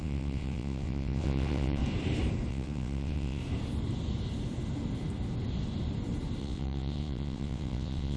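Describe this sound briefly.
Cabin running noise of an N700A Tokaido Shinkansen car at speed.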